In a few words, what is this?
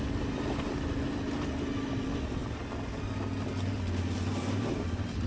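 motorcycle engine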